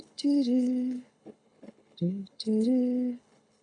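A woman humming a tune to herself in a few short phrases of held notes with brief pauses between them.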